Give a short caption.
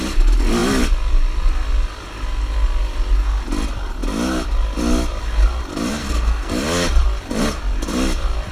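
Dirt bike engine revving up and down over and over as the throttle is worked.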